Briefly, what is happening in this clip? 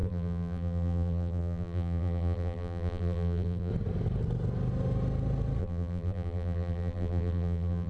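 Motorcycle engine running steadily at low speed, heard from on the bike, with other motorcycles riding close around it. The engine note rises and falls a little in places.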